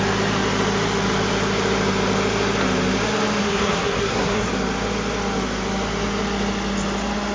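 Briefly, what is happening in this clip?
Diesel engine of heavy earthmoving machinery running steadily under load.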